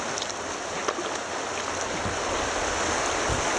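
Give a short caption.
Rushing water of a shallow creek riffle, growing louder as the kayak runs into the white water.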